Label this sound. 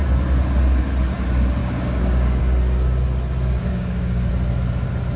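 diesel engine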